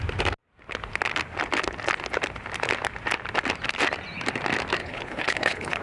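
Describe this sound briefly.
Outdoor ambience: a steady rush with many small birds chirping high and busily, and scattered sharp clicks and crackles of handling.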